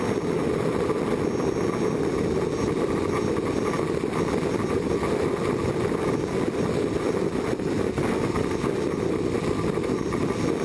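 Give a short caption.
Small multirotor drone's electric motors and propellers running in flight, heard from the camera it carries.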